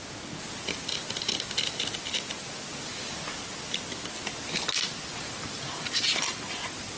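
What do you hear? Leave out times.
X-Acto hobby knife scoring and cutting a V into a strip of duct tape on a plastic cutting mat: faint scratches and small clicks.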